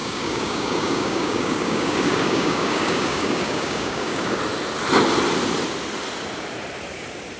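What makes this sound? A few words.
ocean waves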